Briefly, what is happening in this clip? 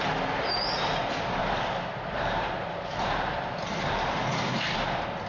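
Old Ford grain truck engine idling just after a cold start, puffing white smoke.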